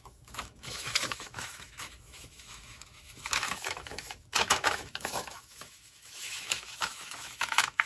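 Paper rustling and crinkling as journal pages are turned and a thin pink sheet is lifted and laid into place: soft, irregular rustles with louder crinkles about halfway through and again near the end.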